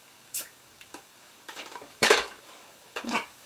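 Handling noises: a few light clicks and rustles, then one louder thump a little over one and a half seconds in, as a lighted tabletop makeup mirror is moved and set aside.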